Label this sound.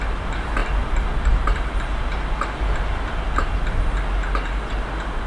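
ticking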